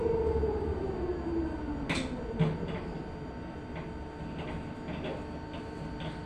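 Electric bus's traction motor whine gliding down in pitch as the bus slows to a stop, ending in a low clunk about two and a half seconds in. Then a steady electrical hum while it stands, with scattered sharp clicks, the strongest about one and a half seconds in and near the end.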